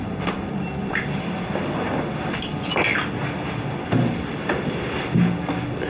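Bath water in a tub, with a few faint small splashes and drips over a quiet steady background; the clearest comes about two and a half seconds in.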